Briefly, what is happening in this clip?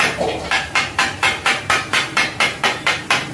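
Kothu parotta being chopped on a flat iron griddle with a steel blade-spatula.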